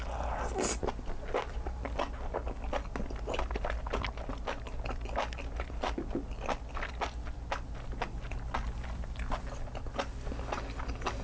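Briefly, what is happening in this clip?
Close-miked ASMR chewing of a chewy, spicy Buldak wrap.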